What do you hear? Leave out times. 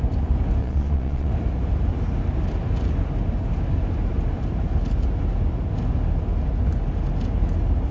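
Steady low rumble of road and engine noise inside a vehicle cruising on a highway, heard from the cabin.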